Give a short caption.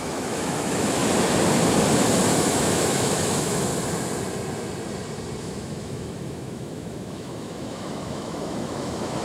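Pacific Ocean surf breaking on a sandy beach.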